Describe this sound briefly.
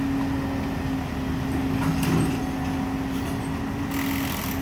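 Utility truck engine running steadily, a constant hum over a low rumble.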